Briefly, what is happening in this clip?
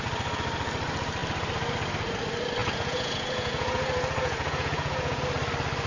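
Royal Enfield Hunter 350's single-cylinder engine running steadily, heard faintly as a quick, even low pulse.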